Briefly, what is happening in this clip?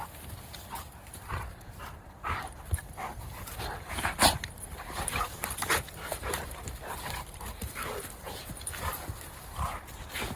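Golden retrievers play-fighting: short, scattered dog vocal sounds over scuffling and pawing.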